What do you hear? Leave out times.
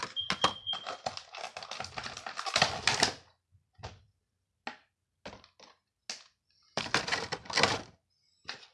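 Action figure's clear plastic blister pack and cardboard backing card being pulled apart and handled.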